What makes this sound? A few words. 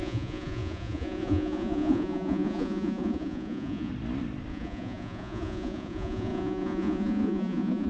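dirt bike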